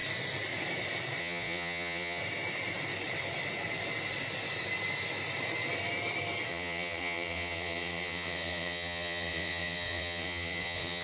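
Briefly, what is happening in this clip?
Oberhof electric kitchen chopper running on its fast speed, its two stacked blades mincing raw meat. The motor gives a steady high whine over a churning rumble.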